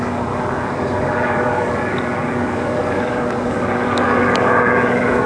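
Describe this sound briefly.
Small light helicopter flying past.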